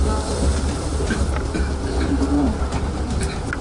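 Hall room tone between speakers: a steady low electrical hum with faint, indistinct voices, and a couple of small clicks near the end.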